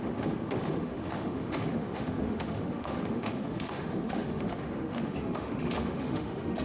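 Shod hooves of a draught horse clip-clopping on the road at a walking pace, about two to three sharp strikes a second, as it pulls a horse tram. Beneath them is a steady low rumble of the tram rolling along its rails.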